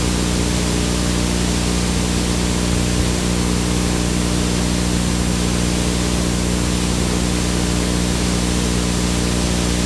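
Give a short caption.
Steady static hiss with a low mains-type hum under it, unchanging throughout: the noise of a blank analog video signal showing snow.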